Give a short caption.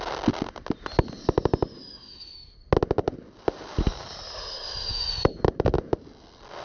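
Aerial fireworks going off in quick succession: a rapid crackle of sharp bangs between swells of hissing noise.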